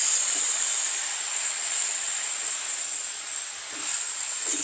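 Green sorrel leaves and fish curry sizzling in a stainless steel wok: a steady hiss that slowly gets quieter. The metal ladle stirs and scrapes lightly near the end.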